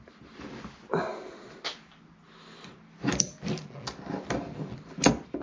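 Heavy-duty lever crimping tool with die jaws being worked to crimp a lug onto thick battery cable and handled on a workbench: a run of scrapes, clicks and metal clunks, the loudest knock about five seconds in.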